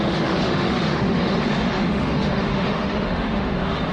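Airbus A380 airliner flying low past, its four turbofan engines giving a steady, loud jet noise.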